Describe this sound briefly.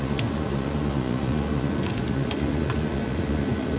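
Steady low rumble of running machinery, with a few faint light clicks.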